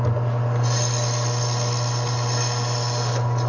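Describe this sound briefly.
A 10-inch, 320-watt electric meat slicer running with a steady hum.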